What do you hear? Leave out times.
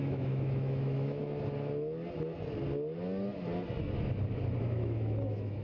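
Polaris 500 Indy Trail Touring snowmobile's two-stroke twin engine under way, its revs dropping and climbing again and again as the throttle is worked.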